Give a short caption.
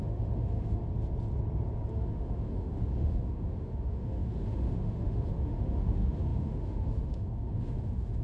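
Inside a moving car's cabin on a snow-covered road: a steady low rumble of tyres and engine.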